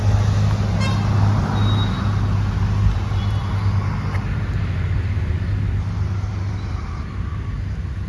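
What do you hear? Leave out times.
Steady low drone of motor-vehicle engine and road noise, continuous and without breaks.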